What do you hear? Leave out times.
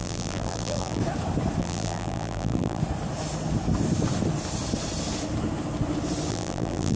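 Chichibu Railway 6000 series electric trains standing at a station platform.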